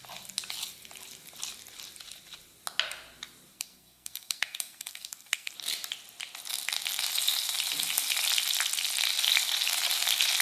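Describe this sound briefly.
Tempering in hot oil in a stone pot.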